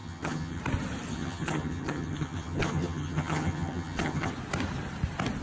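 Aerial firework shells bursting in a quick, irregular series of sharp bangs, about a dozen in six seconds, over a low rumble.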